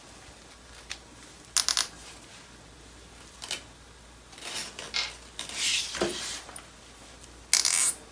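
Gloved hands handling a plastic syringe and its adapter and tubing: scattered short, faint rustles and clicks, the longest near the end.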